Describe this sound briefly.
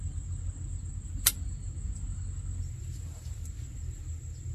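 Insects, crickets or cicadas, keeping up a steady high-pitched drone over a low rumble.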